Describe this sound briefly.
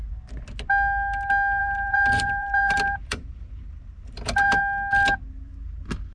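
Ignition key being inserted and turned in a newly fitted ignition lock cylinder on a 1996 Toyota Tacoma: sharp metallic clicks of the key and tumblers.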